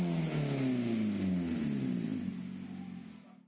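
A car engine through a tuned aftermarket exhaust, its note falling steadily as the revs drop back after a blip. It fades out about three and a half seconds in and cuts off just before the end.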